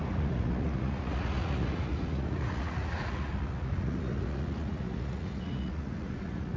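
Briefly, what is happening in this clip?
Twin turbofans of an Embraer Legacy business jet at takeoff power on its takeoff roll.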